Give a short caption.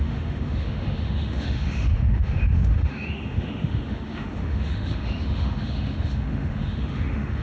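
Outdoor ambience: a low rumble of wind on the microphone.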